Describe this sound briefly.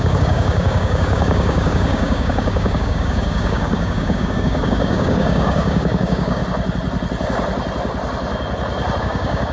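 Boeing CH-47D Chinook tandem-rotor helicopter running at flight power: a fast, even rotor beat over a steady engine noise, with a faint turbine whine.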